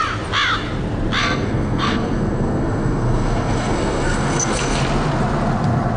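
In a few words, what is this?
crow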